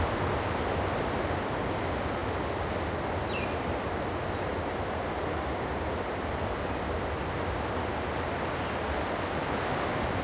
Amb tropical - Insect, waterfalls, waves Anse Des Cascades, Reunion Island
Ambient sound of the Anse Des Cascades (Reunion Island, near Sainte Rose). A natural tropical cove surrounded by waterfalls on one side, and the ocean on the other. Many insects chirping and hissing too.
Recorded with : Zoom H1 stereo mic (1st gen)